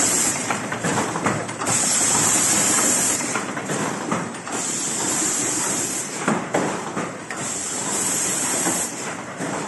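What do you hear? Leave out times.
Automatic paint brush ferrule-making machinery running with a steady mechanical clatter.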